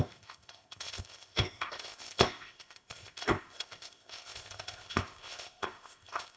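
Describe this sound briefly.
Loaded brass pistol cartridges clinking and rattling as they are swept by hand over a perforated metal packing plate and drop into its holes. There are dense, irregular clicks throughout, with a few louder knocks.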